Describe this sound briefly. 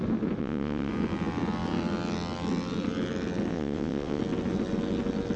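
Motorcycle riding at speed, engine and wind rush on the microphone.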